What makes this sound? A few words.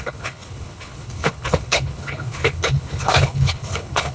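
playing cards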